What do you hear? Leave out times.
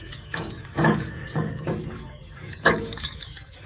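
An adjustable spanner clinking and knocking against a radiator drain-off valve as the valve is turned open to let water out, a few separate sharp metallic knocks.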